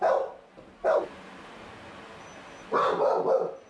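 Dog barking in short sharp barks: two barks, a pause of nearly two seconds, then a quick run of two or three more.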